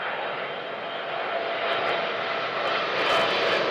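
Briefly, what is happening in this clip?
Jet airliner on final approach passing low overhead: engine noise growing steadily louder, with a whining tone that slowly falls in pitch.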